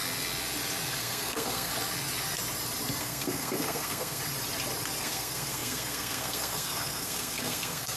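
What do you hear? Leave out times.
Small cordless pet clipper buzzing in short runs as it trims the fur between a cat's paw pads, with a thin whine that comes and goes.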